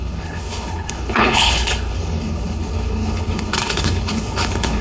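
Kitchen knife scraping a block of jaggery in short scratchy strokes, with one sharp metallic clink a little over a second in.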